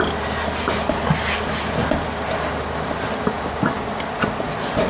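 Light, irregular clicks and taps of metal as the crankshaft pulley is worked onto the crank snout and its key is lined up, over a steady low hum.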